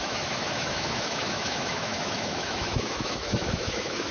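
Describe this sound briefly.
Muddy floodwater rushing in a torrent down a street during heavy rain: a loud, steady rushing noise, with a few brief low bumps.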